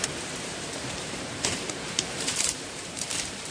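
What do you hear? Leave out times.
Steady rush of a flowing stream.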